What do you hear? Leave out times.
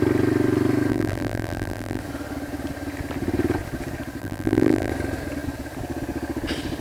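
Yamaha dirt bike engine riding single track, the throttle opening and closing so the revs keep rising and dropping.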